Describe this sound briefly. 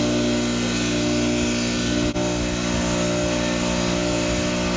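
Craftsman bench grinder running with a steady hum and scrubbing hiss while a small steel hand-plane part is held against its wire wheel to take off rust.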